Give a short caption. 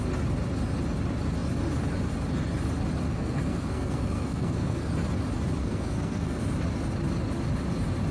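Bus engine idling steadily, heard from inside the bus with its door open.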